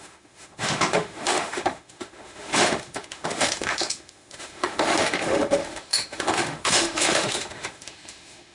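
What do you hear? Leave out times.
Hard plastic cover of a power washer being worked loose and pulled off by hand.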